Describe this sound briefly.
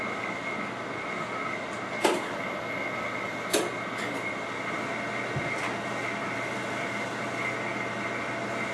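Steady hum of machinery running, with a constant high-pitched whine over a low drone.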